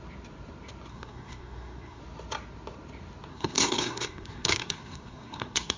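A small card box being handled while a metal corner piece is pressed onto it: a few light, sharp clicks and a short rustle of card, starting about two seconds in after a quiet start.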